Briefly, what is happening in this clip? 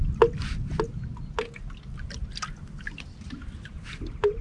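Small waves lapping against a bass boat's hull, with many short, irregular clicks and ticks over a steady low rumble.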